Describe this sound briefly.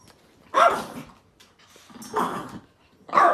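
Small dogs barking in play.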